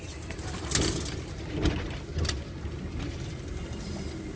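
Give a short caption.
Car on the move heard from inside the cabin: a steady low rumble of engine and road noise, with a few short knocks.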